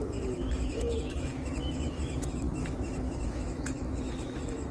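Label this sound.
pigeon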